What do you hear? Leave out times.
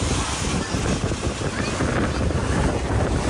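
Wind buffeting the microphone on a whale-watching boat under way, over a steady low rumble of the boat running through heavy swells, with irregular gusty thumps.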